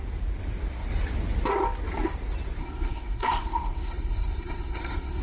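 A metal ladle knocks twice against a metal cooking pot (kadai) over a wood fire, each a short clank with a brief ring, the second one louder.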